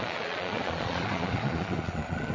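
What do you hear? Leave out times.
TLK express passenger train's coaches running past at about 100 km/h: loud, steady rushing noise of wheels on rails.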